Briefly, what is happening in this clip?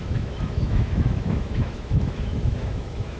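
CN diesel road-switcher and a cut of tank cars rolling slowly through a yard switching move: wheels rumbling and clacking over the rail joints.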